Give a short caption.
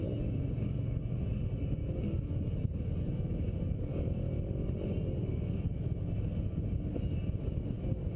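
Touring motorcycle riding at highway speed: a steady engine rumble under heavy wind noise on the on-board microphone.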